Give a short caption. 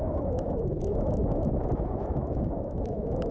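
Heavy wind and handling rumble on a GoPro strapped to a dog's back as the dog rolls on the sand and runs.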